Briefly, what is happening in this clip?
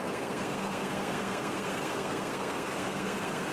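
E5-series Shinkansen train, with coupled E6-series cars, departing and gathering speed as its cars roll past: a steady rolling rumble with a low hum underneath.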